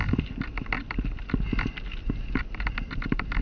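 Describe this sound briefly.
Mountain bike being ridden over rough, stony singletrack: tyres crunching on gravel and the bike rattling and clattering continuously over the bumps.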